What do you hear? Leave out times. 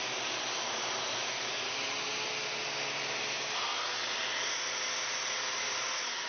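Dyson Cinetic DC78 canister vacuum running with its tangle-free turbine tool, the motor and turbine brush heads making a steady whining rush as the tool sucks up long hair from a tile floor.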